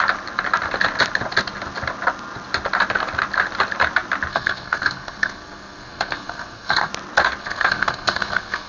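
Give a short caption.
Computer keyboard typing in runs of quick keystrokes, with a couple of short pauses, over a steady background hiss.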